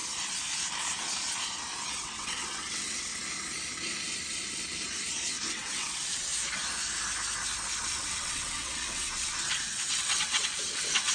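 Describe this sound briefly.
Chief Steamer 125 steam cleaner jetting steam from its hand wand into a car's wheel well, blowing out loose grit and dirt.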